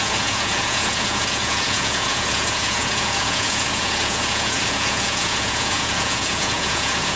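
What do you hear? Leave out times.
Engine of a parked medium-duty roll-off truck idling steadily.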